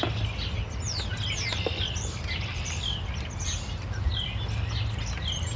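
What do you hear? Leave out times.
Small birds chirping repeatedly.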